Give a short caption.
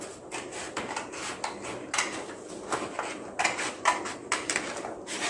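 Scissors cutting a thin strip from a sheet of black chart paper: a run of short, irregular snips.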